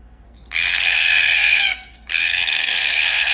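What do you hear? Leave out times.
Red-tailed black cockatoo screeching: four loud calls.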